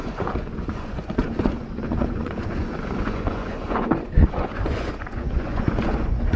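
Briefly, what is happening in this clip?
Mountain bike ridden down a dirt singletrack: steady tyre noise, irregular rattles and knocks from the bike over rough ground, and wind on the microphone.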